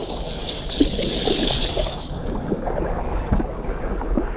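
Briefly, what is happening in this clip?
Wind buffeting an action camera's microphone over water splashing and swishing against a paddleboard being paddled, with spray coming off the board's nose.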